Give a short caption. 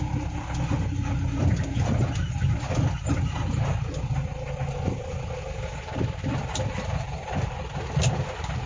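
Mahindra Major jeep's four-cylinder diesel engine running steadily under way, with road and wind noise heard from inside the cabin.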